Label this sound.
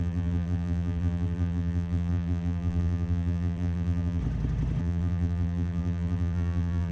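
motorcycle engine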